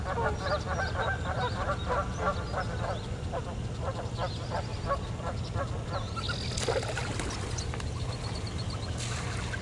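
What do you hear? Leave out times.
Waterfowl calling.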